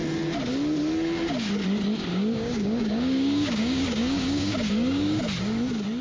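Snowmobile engine at high revs, first held steady, then the throttle worked up and down so the pitch repeatedly drops and climbs, about one to two times a second, before fading out at the end.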